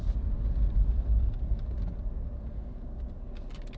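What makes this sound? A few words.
car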